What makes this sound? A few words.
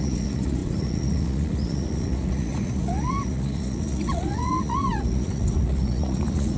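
monkey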